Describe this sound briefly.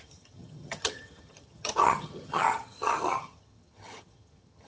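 Ratchet and socket working on the front sprocket nut of a Suzuki Bandit 600 as it is tightened: scattered metal clicks.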